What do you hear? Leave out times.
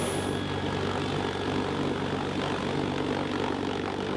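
CH-53K King Stallion heavy-lift helicopter running loud and steady: the whine of its three turboshaft engines over the beat of the rotors.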